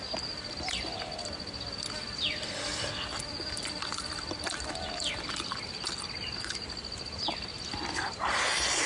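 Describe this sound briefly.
Close-up eating sounds: bamboo chopsticks clicking against a ceramic rice bowl, with chewing and lip smacks. There are three longer scraping, slurping spells as rice is shoveled from the bowl into the mouth.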